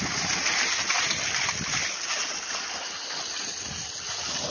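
Water pouring out of a tipped plastic drum and splashing onto grass, a steady rush that swells a little near the end.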